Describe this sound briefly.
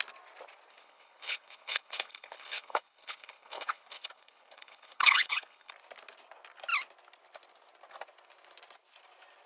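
Intermittent short squeaks and rubbing scrapes as plastic wheel center caps are handled and wiped down for painting.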